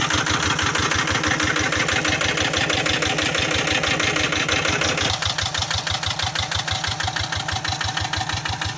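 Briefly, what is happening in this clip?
Kubota RD85 single-cylinder diesel engine on a hand tractor, running unloaded with a steady, even chugging beat.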